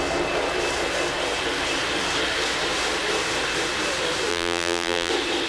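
O-gauge three-rail model trains running at speed on Fastrack track: a steady whir of electric motors and wheels on the rails, with a faint thin high tone over it.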